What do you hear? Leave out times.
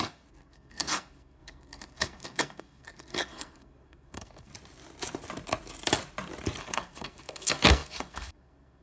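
A cardboard shipping box is cut and torn open by hand, with a run of sharp rips and cracks.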